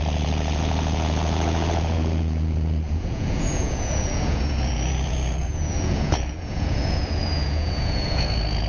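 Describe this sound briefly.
John Deere 6930's six-cylinder turbo diesel engine running steadily under way. The engine note shifts pitch several times, and a thin high turbo whistle rises and falls with it.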